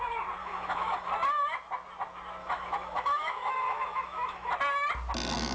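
Chickens clucking, a string of short calls with a faint steady hum underneath.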